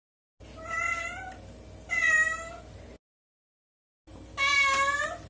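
A cat meowing three times: two meows close together, then a third after a pause of about a second.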